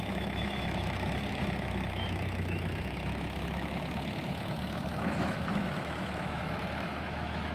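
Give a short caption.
Preet 60 hp tractor's diesel engine running steadily under load while dragging a rear leveller blade through soil. The engine note rises and falls, and the sound changes abruptly a couple of times.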